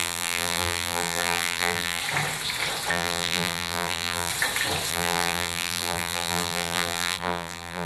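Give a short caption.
Batter-coated chicken nuggets deep-frying in hot oil in a pan, a steady sizzle.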